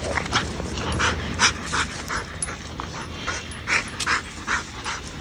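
Dog panting hard from running, quick rhythmic breaths about two to three a second, faint.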